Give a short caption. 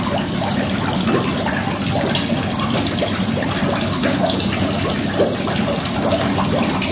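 Koi splashing and slurping at the surface of a pond as they crowd in to feed, the water churning steadily with many small splashes and pops.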